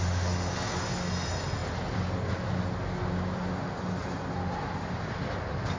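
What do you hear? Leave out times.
Double-stack intermodal container well cars of a freight train rolling past at close range: a steady, loud rumble of steel wheels on the rails.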